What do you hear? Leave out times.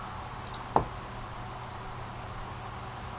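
Steady background hum and hiss of the recording room.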